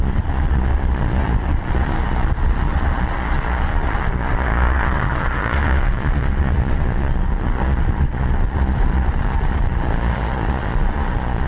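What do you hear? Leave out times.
Wind rushing over a helmet-mounted camera's microphone on a moving road bike: a steady, loud rumble.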